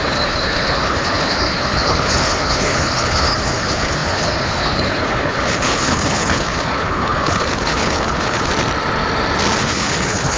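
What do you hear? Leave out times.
RC model aircraft's motor and propeller heard from the onboard camera in flight, a steady whine that drifts up and down in pitch with the throttle, under heavy wind rush over the microphone.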